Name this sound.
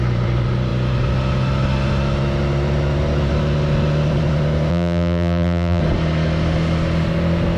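vehicle engine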